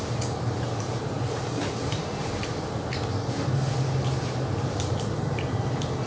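Steady low hum with small scattered clicks over it.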